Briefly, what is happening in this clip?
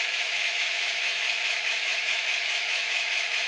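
ESU LokSound V4.0 sound decoder in a model SBB Bm 6/6 diesel locomotive, playing its diesel engine running sound through the model's small speaker.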